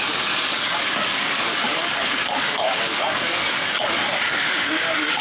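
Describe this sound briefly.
Chopped potatoes sizzling in oil in a wok over a wood fire, a steady hiss.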